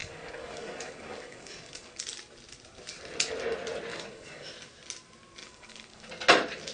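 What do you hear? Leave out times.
Plastic Rubik's cube being turned by hand: a quick, irregular run of clicks and clacks as its layers snap round.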